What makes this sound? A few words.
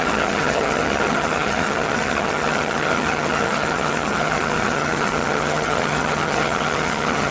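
hum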